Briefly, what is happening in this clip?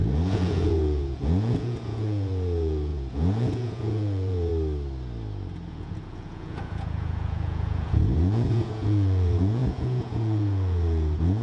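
VW Golf R Mk7.5's 2.0-litre turbocharged four-cylinder revved through its exhaust in repeated quick blips from idle, each rising and falling.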